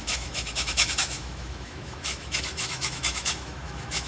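A lemon rubbed back and forth on a handheld fine grater, taking off the zest: a run of quick, irregular scraping strokes, a few a second.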